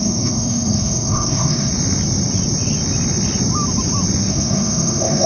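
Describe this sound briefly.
Spotted doves cooing.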